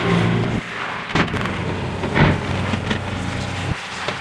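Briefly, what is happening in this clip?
Heavy machinery running at a demolition site, with scattered sharp metal knocks and clanks.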